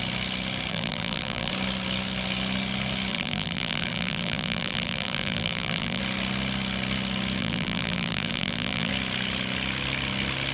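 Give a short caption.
Farmall H tractor's four-cylinder gasoline engine running under heavy load as it drags a pulling sled.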